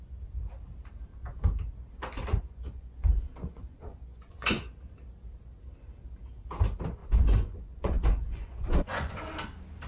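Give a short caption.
A corded telephone being picked up and a number dialled.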